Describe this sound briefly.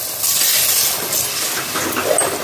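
Wooden spatula stirring thick ground-coconut paste into onion-tomato masala in a clay pot, with irregular wet squelching and scraping strokes.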